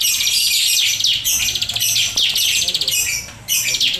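Plain prinia (ciblek sawah) singing rapid, high, buzzy trilled phrases one after another, with a short break about three and a half seconds in.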